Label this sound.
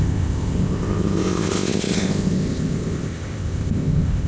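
motorcycle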